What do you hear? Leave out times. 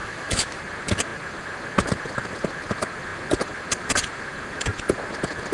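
Computer keyboard typing in irregular runs of keystrokes.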